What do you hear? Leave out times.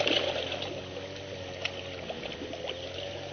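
Small sea waves lapping and splashing against shore rocks, swelling now and then. Under them runs a faint low drone that slowly wavers in pitch.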